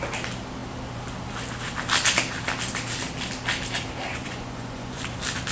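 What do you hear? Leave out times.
Knife cutting through a nori-wrapped roll on a wooden cutting board.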